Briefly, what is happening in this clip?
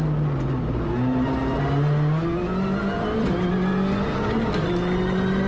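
Ford Fiesta R5 rally car's turbocharged 1.6-litre four-cylinder engine at full stage pace. Its pitch climbs and falls again and again as it accelerates through the gears and comes off the throttle for corners, with three deep drops.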